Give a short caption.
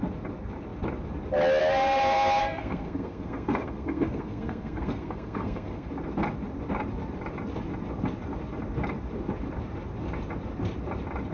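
A 2 ft narrow gauge wood-fired steam train running along the line, its wheels clicking over the rail joints.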